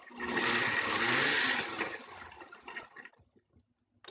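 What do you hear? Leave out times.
Oster BRLY07 reversible blender's motor blending green juice in its glass jar.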